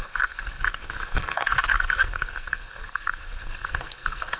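Mountain bike rattling and knocking over a rough gravel track: a steady patter of small ticks, with three sharp knocks close together about one and a half seconds in.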